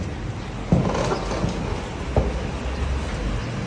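A few soft knocks and thumps from someone walking with a handheld phone, the loudest about a second in, over a low room rumble.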